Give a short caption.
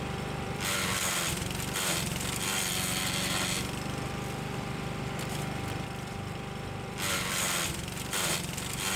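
Masport 4N1 petrol push mower running steadily while shrub branches are fed into it.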